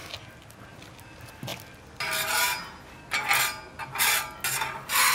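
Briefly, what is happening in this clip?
Flat metal spatula scraped back and forth across a large oiled iron tawa griddle, spreading the oil.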